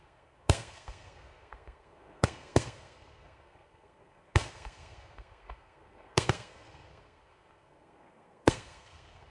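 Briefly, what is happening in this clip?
Aerial fireworks display.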